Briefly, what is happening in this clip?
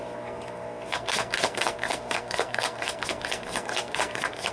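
A tarot deck being shuffled by hand.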